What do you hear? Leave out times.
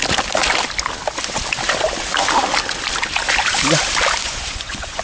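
Bare hands digging and squelching in a hole of wet mud, with irregular wet slaps and crackles throughout.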